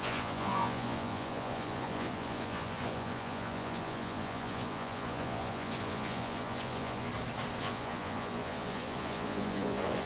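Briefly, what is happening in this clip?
Steady hiss of water spraying from a hose-fed sprinkler toy and falling on the pool water and grass.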